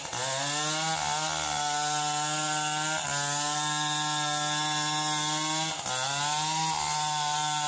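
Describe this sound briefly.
Two-stroke chainsaw cutting into a thick tree trunk. It runs at high revs throughout, and its pitch sags and climbs back again and again as the chain bites into the wood and frees up.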